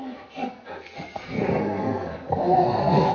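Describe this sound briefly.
Dog growling.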